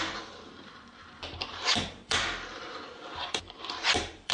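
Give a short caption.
Fingerboard tricks on a wooden tabletop: repeated sharp clacks as the board's tail is popped and the board lands, with the small wheels rolling across the wood between the clacks.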